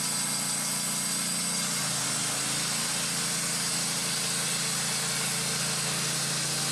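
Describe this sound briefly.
Wood-Mizer LT15 Go band sawmill running, its band blade cutting through a hemlock log.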